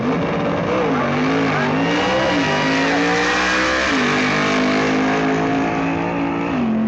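Race car driving past on the circuit under hard acceleration. Its engine note climbs and then steps down in pitch twice, about three and a half and six and a half seconds in, and it is loudest around two and a half to three and a half seconds in.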